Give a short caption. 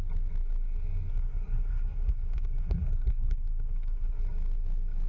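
Land Rover Discovery 2 crawling slowly over rocky, rutted ground, heard from a camera mounted low on the vehicle's body. A heavy, steady low rumble of the running gear and engine comes through the mount, with scattered knocks and clatter as the tyres and body hit stones.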